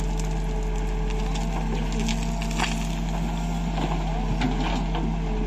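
Case 770 backhoe loader's diesel engine running steadily under hydraulic load as the backhoe bucket works through stony soil, with crunching and clattering. In the second half the bucket tips its load into a tractor trolley, with a rattle of falling soil and stones.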